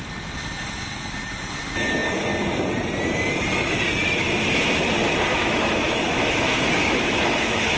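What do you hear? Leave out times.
Jet noise from an F-35B Lightning II running in short-takeoff/vertical-landing mode: its F135 turbofan gives a dense rush with a whining tone that glides up in pitch.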